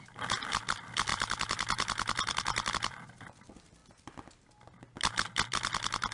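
Paintball marker firing: a few single shots, then a fast, even string of about a dozen shots a second for about two seconds, a pause, and a second fast string near the end.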